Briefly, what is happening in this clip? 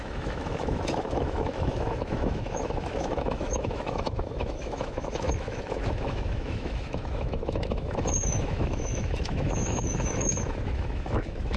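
Wind buffeting the microphone and the rough rattle of an ONYX RCR electric bike riding over a rocky dirt trail, with a few brief high squeaks.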